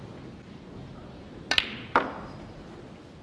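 Snooker shot potting the blue: a sharp double click about one and a half seconds in, as the cue tip strikes the cue ball and the cue ball hits the blue, then another click a moment later. A hushed arena murmur lies underneath.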